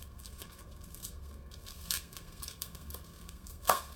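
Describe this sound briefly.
A padded mailer and its plastic wrapping being torn and crinkled open by hand, with scattered small clicks and rustles.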